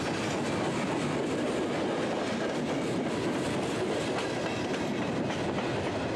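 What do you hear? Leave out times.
Freight cars (tank cars, covered hoppers and autoracks) rolling past close by: a steady rumble of steel wheels on rail.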